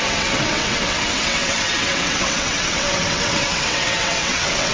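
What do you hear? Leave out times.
A4 paper roll-film wrapping machine running: a steady, loud mechanical whirring hiss with a few faint humming tones.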